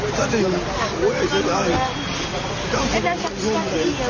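A man talking, with steady road traffic noise behind him.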